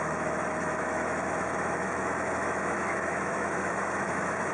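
Car engine and road noise while driving: a steady, even drone with a low hum.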